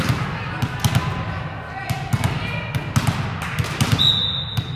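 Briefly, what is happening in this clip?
Volleyball play in an echoing gym: repeated ball hits and thuds, and players calling out.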